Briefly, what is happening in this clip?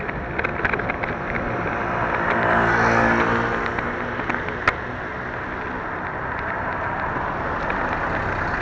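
Steady road and wind noise of riding a bicycle through town traffic, with scattered rattling clicks.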